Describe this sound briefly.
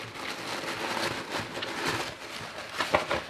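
Tissue paper rustling and crinkling as hands unwrap a rolled paper art print, with irregular small crackles throughout.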